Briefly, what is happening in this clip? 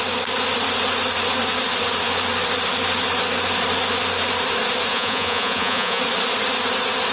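A swarm of honey bees buzzing steadily at an empty hive box they are moving into.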